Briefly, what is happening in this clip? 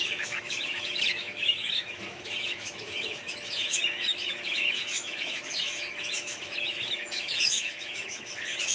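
A flock of caged budgerigars chattering and warbling, a dense, unbroken mix of chirps and squawks.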